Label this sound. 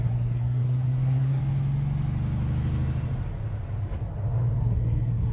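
truck engine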